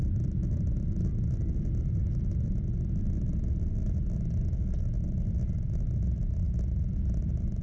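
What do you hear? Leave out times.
Steady, loud low rumble inside the cabin of a Boeing 777-300ER during landing: its engines and the rush of air and runway carried through the airframe.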